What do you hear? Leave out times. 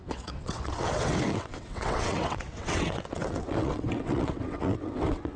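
Frozen crushed-ice block bitten and chewed.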